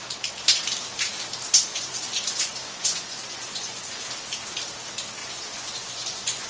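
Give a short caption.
Steady rain falling: a constant hiss with frequent sharp drops tapping close by.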